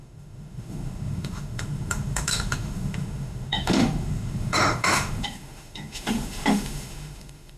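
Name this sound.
frying food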